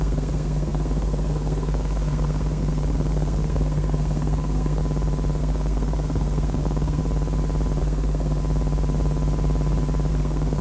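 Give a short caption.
Steady low electrical hum with a faint, steady high tone above it and no other sound: a soundtrack carrying no recorded sound, only noise from the transfer.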